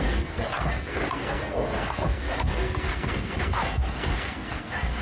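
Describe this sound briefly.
Eraser wiping a whiteboard clean: a run of uneven rubbing strokes across the board.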